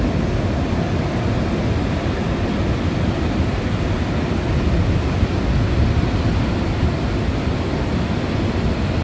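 The Krimml Waterfalls thundering down and the white-water river below them rushing over rocks: a loud, steady, unbroken rush of water that stops abruptly about nine seconds in.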